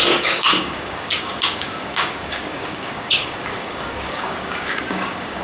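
Wet mouth sounds of a person eating rice and mutton curry by hand: a quick cluster of loud smacks and slurps about half a second to half a second in, then scattered single smacks while he chews.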